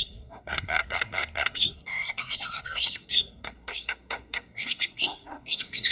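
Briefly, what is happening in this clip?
Javan myna chattering in runs of quick, harsh, repeated notes with short pauses between them.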